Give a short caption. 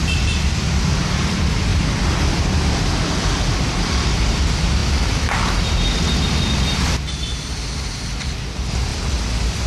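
Diesel-electric locomotive's engine running with a steady low drone as it approaches hauling passenger coaches.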